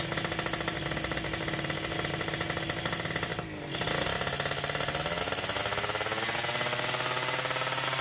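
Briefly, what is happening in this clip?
Two-stroke underbone motorcycle engine with an ABRT20 racing exhaust, revved on the stand.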